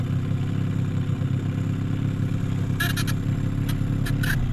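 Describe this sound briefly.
Small Mercury tiller outboard motor running steadily, pushing an aluminium boat, with a few light clicks over it.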